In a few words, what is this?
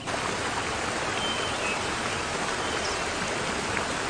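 magpie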